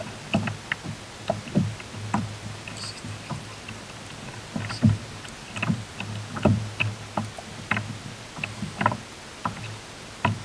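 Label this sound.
kayak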